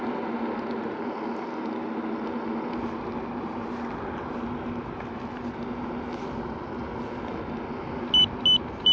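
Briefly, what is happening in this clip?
Segway Ninebot Max G2 electric scooter riding at a steady speed over crushed gravel: a steady motor hum with several tones, over tyre and wind noise.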